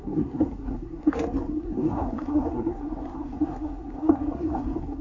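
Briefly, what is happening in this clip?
Mountain bike rolling along a dirt trail, heard through a bike- or rider-mounted action camera: a steady hum from the tyres and drivetrain with many irregular clicks and rattles as the bike jolts over bumps.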